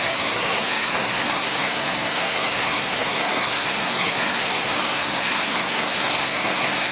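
Waterfall rushing steadily: a loud, even hiss of falling water that does not change.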